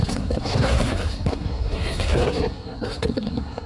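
Handling noise from a handheld camera being carried along a sidewalk: irregular soft knocks and rustles, with footsteps.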